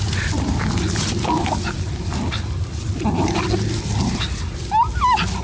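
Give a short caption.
A Parson Russell Terrier and a Greater Swiss Mountain Dog growling as they tug on a rope toy.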